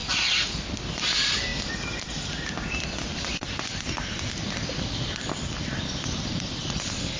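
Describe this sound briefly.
Wood campfire crackling with many sharp snaps, with birds calling in the background.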